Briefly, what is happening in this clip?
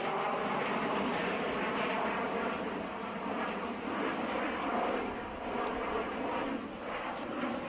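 Beriev Be-200ES amphibious jet's two turbofan engines running through a low display pass, a continuous jet noise whose tone shifts and sweeps as the aircraft moves overhead.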